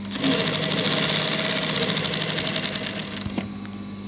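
Twin-needle industrial lockstitch sewing machine stitching a seam at a fast, even patter for about three seconds, then stopping. A few sharp clicks come near the end, over a steady low hum.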